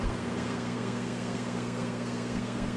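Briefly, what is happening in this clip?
Steady hissing noise with a low hum under it, a fan-like kitchen background noise.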